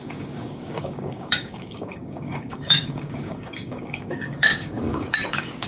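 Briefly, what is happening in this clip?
Chopsticks and tableware clinking against ceramic bowls and plates during a meal.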